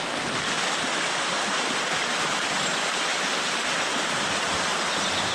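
River water rushing steadily over a shallow riffle, a constant even hiss.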